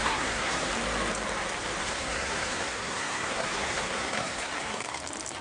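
Sudden heavy downpour falling steadily on pavement and umbrellas: a dense, even hiss.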